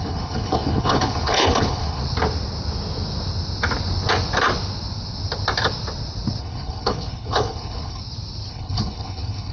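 Light clicks and clinks of small metal hardware, scattered every second or so, as a nut is threaded by hand onto a car battery's hold-down bolt and a small wrench is fitted to it. A steady high chirring runs underneath.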